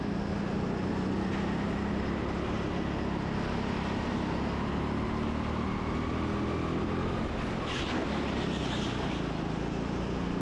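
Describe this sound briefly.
Onboard sound of a racing go-kart driven at pace around a track: a continuous motor note whose pitch rises and falls as the kart accelerates out of corners and lifts into them.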